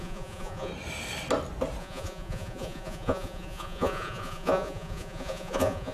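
Screwdriver tightening a hose clamp on an air filter adapter: a handful of separate light metallic clicks and scrapes, with a brief rasp about half a second in and the sharpest click about three-quarters of the way through.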